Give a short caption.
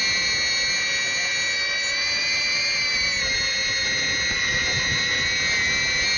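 Small hexacopter's motors and propellers whining steadily in flight, a stack of high tones whose pitch wavers and bends briefly now and then as the throttle changes.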